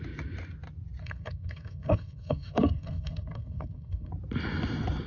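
Hard plastic parts of an APC Toys Bossy Flame transforming robot figure clicking and rubbing as they are handled, while a panel's hook is worked into its slot. A few small clicks, a sharper one about two and a half seconds in, then a short scraping rub near the end.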